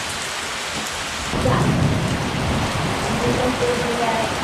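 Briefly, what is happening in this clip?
Steady rain falling.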